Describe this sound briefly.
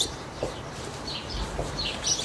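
Small birds chirping faintly in short, scattered high calls.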